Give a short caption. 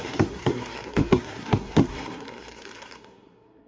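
A multi-shot consumer firework cake firing rapid volleys of shots and bursts.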